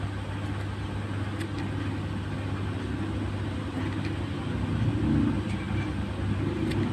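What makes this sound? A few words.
scissors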